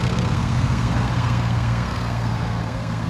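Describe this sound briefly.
Light-aircraft piston engines running at taxi with propellers turning. First comes the Piper L-4 Grasshopper's Continental A-65 flat-four.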